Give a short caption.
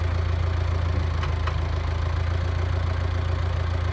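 The diesel engine of a 1977 International Harvester 574 tractor idling steadily.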